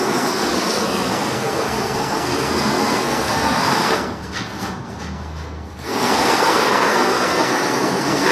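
Rough, continuous scraping of gritty material being worked across a wire-mesh screen, in two long stretches with a short lull between them.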